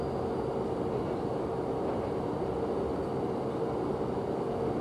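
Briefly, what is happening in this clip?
Interior of a Tsugaru Railway diesel railcar running at steady speed: a constant engine drone with a steady hum, under the rumble of wheels on the rails.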